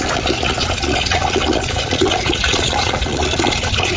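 Filtered water pouring from a clear PVC hose into a plastic bucket of water, splashing steadily as the pump-and-filter system recirculates it back into the bucket.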